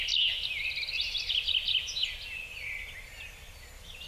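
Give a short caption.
Chaffinch singing, again and again.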